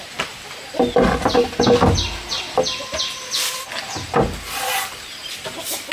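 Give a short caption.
Claw hammer driving nails into thick wooden planks.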